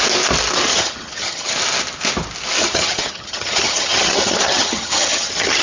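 Plastic bubble wrap crinkling and rustling as it is handled and trimmed with scissors, with irregular crackles throughout.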